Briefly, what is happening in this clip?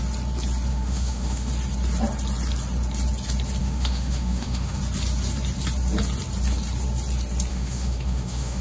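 Mini piglets scuffling and shoving on a straw-bedded floor: a light patter of small hooves and rustling straw, over a steady low hum.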